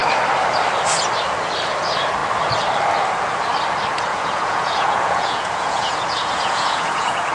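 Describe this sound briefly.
Small birds chirping faintly, many short high calls at irregular times, over a steady background hiss that slowly fades.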